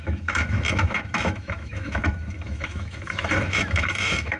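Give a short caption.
Handling noise in a sprint car cockpit: a firesuit brushing and bumping against the in-car camera, with many short knocks and clicks, as the driver climbs out. A steady low rumble runs underneath.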